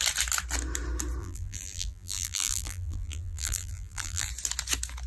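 Foil wrapper of a Panini Prestige football card pack being torn open and crinkled, in several short crackly bursts.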